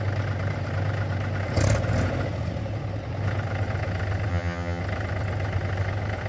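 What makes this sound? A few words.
tractor engine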